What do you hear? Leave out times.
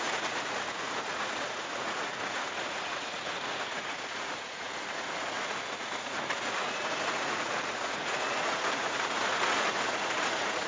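Steady rush of wind over a helmet-mounted camera on a motorcycle at expressway speed, with the faint whine of the Kawasaki ER-6n's parallel-twin engine rising and falling a few times.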